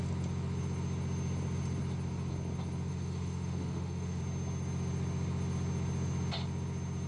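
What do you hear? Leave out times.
A fishing boat's engine running steadily at a constant pitch, a deep even hum with a faint high whine above it.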